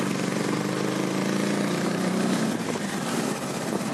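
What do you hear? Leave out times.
Motorcycle engine running at low speed.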